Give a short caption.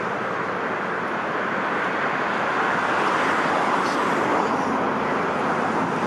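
Strong wind and heavy breaking surf.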